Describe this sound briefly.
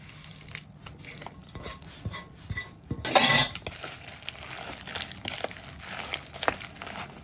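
Eggplant-and-egg omelette mixture hitting a hot frying pan.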